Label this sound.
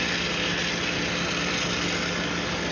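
toy train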